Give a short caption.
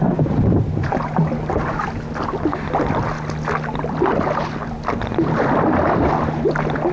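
Oars stroking through the water beside an inflatable boat.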